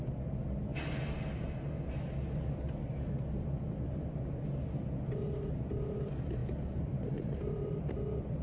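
Steady low hum of a car cabin. From about halfway through, a phone's ringback tone plays on speaker: two double rings of a low steady beep. It is the sound of the missing phone being called.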